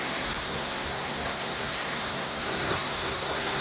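A grid of burning firework lances, a steady hiss, with a single faint tick about half a second in.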